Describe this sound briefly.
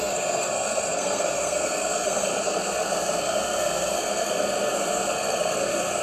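A recording of an Avro Lancaster bomber's Rolls-Royce Merlin V12 engines running with the propellers turning, playing back from a video. After a few clicks.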